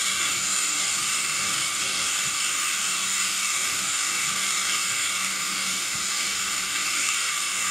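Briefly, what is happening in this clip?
Zorki 4 rangefinder camera's clockwork self-timer running down after release, a faint, steady mechanical sound.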